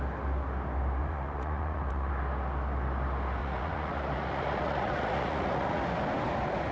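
Motorway traffic running past in a continuous rush of tyres and engines. A deep low rumble underneath fades out about four seconds in.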